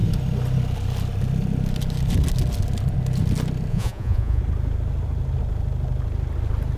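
Small outboard motor running steadily at low trolling speed, a low drone, with a few knocks and rattles of fishing gear in the boat during the first half.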